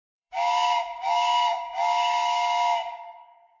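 A steam whistle sounding three blasts, two short and one longer, each a steady two-note chord over a hiss of steam, the last trailing away.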